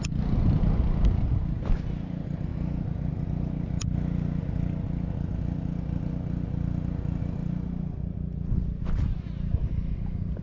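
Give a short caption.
Steady low rumble of wind and water around a fishing kayak.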